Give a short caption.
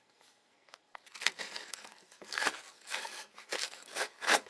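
Small cardboard shipping box being cut and torn open by hand: rough scraping, ripping and crinkling of cardboard and paper in quick uneven runs.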